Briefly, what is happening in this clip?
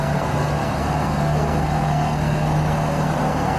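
Street ambience.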